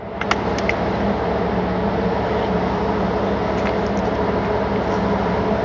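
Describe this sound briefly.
Steady machinery drone of a tanker under way at sea, a low hum with a few held tones.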